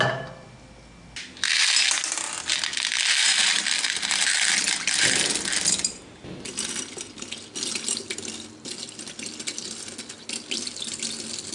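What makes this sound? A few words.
pouring water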